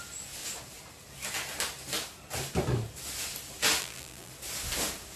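Irregular knocks and clunks from handling a portable amplifier cabinet and plugging cables into its back panel. The heaviest thump comes a little under three seconds in, over a faint steady low hum.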